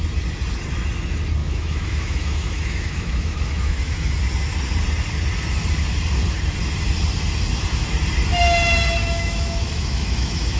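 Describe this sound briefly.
2ES4K two-section electric freight locomotive approaching with its freight train, a low rumble that slowly grows louder.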